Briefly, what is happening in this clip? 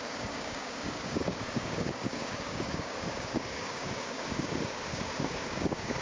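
Hill stream water rushing and splashing over rocks in a steady hiss, with wind buffeting the microphone in irregular low gusts.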